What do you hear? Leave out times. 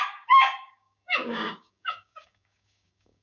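Smooth collie puppy barking: two faint whines.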